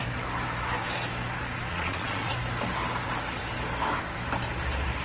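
Glaze boiling hard in a skillet and being stirred with a spatula, a steady bubbling hiss with a low steady hum underneath.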